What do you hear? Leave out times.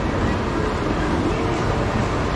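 Shopping-centre atrium ambience: a steady noisy rumble with faint, indistinct voices in it.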